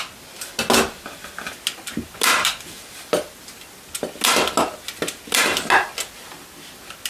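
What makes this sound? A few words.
hammer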